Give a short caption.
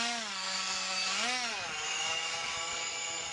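Electric model airplane's brushless motor whining, its pitch swinging up and down a few times as the throttle is worked.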